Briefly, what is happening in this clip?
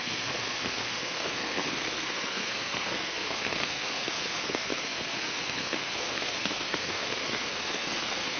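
Steady rain falling on standing water and shrub leaves: an even hiss that holds the same level throughout.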